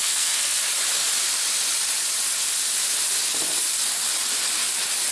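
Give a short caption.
Beef, onion, bell pepper and snow peas sizzling steadily in a hot wok as they are stir-fried.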